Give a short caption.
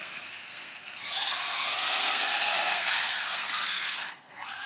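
Traxxas Slash VXL 4x4 RC truck's brushless electric motor whining, rising and falling in pitch in several bursts as the truck speeds up and slows down.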